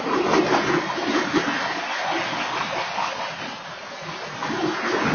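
Freight train cars rolling past at a crossing: a steady rumble and clatter of wheels on the rails, swelling louder about four and a half seconds in.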